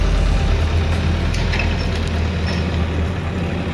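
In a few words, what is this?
construction machinery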